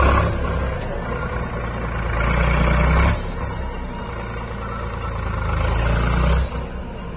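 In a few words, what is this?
tractor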